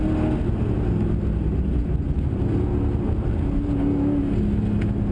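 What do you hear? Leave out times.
Holden NZV8 race car's V8 engine at racing speed, heard from inside the cabin: short revs and gear changes early on.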